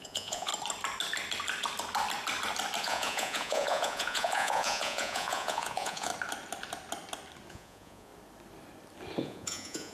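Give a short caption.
Wire whisk beating eggs in a glass bowl.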